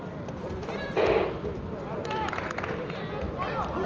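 Shouting voices during a taekwondo sparring bout, with a sudden short loud burst about a second in and a few faint sharp taps a second later.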